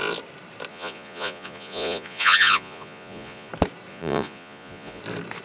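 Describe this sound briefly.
Steel chisel paring and scraping wood out of a shallow latch mortise in a soft pine door edge.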